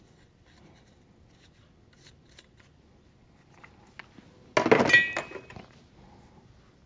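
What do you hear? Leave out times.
Light metal handling of a piston-pin puller and the wrist pin.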